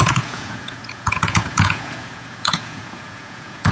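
Keys on a computer keyboard being typed in short scattered runs of a few keystrokes, with gaps of quiet between, the loudest keystroke near the end.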